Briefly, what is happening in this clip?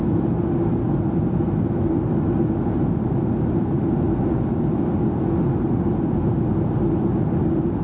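Steady in-flight cabin drone of a Boeing 737-800, its CFM56-7B engines and the rushing airflow heard from a window seat over the wing.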